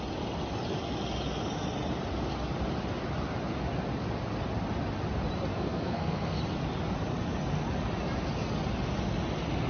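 Steady rushing of a fast-flowing, flood-swollen river, an even noise with no distinct events standing out.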